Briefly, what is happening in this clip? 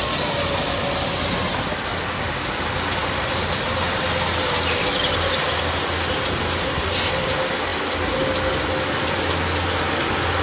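Bulldozer's heavy diesel engine running steadily: a constant low drone with a thin, wavering whine above it.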